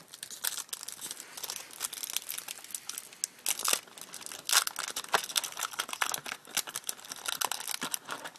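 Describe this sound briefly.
Foil Yu-Gi-Oh booster pack wrappers crinkling and rustling in the hands in irregular bursts as a pack is torn open.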